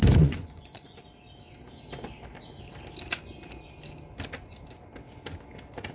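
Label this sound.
door lock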